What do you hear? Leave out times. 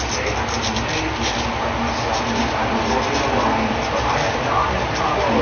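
Diamond Edge square-point straight razor scraping through lathered whiskers on the upper lip and chin, in many short strokes.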